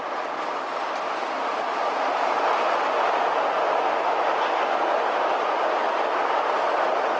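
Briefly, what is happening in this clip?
Hamburg Hochbahn DT3E U-Bahn train running on the rails, with steady wheel-and-track noise and a thin constant whine.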